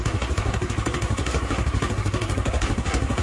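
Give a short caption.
The 14-horsepower gasoline engine of a Woodland Mills HM126 bandsaw mill running steadily at an even speed, with no cut under way.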